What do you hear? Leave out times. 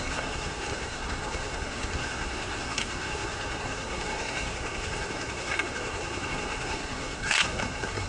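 Fishing reel cranked steadily, a steady mechanical whirr as a squid is wound in on a squid jig, with a few light clicks.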